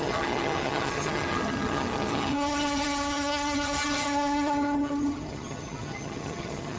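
Train running along the track, with a train horn sounding over it. Fainter horn tones come first, then a loud, steady blast starts about two and a half seconds in and stops a little after five seconds.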